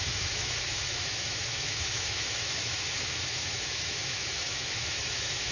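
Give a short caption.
Wind buffeting the microphone outdoors.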